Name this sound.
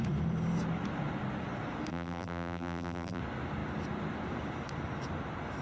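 ambient noise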